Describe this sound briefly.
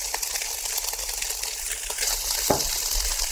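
Cold cooked rice sizzling and crackling in hot oil in a wok with diced sausage and onion, stirred with a spatula.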